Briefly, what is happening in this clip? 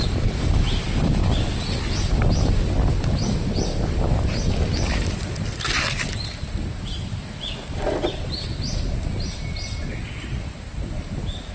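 Small birds calling in short, high chirps repeated over and over against quiet outdoor background.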